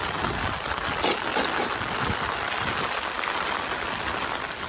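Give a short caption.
Heavy rain falling steadily.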